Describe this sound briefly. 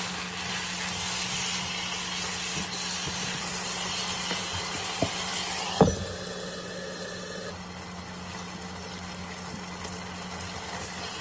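Stir-fry cooking in a pan under a steady low hum.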